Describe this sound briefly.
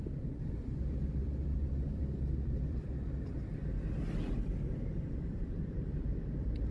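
Road and engine noise inside a moving car.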